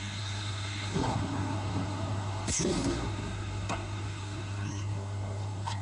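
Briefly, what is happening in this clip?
Steady low machine hum with scattered sharp clicks and knocks from a tin can and a handheld oxygen analyzer being handled.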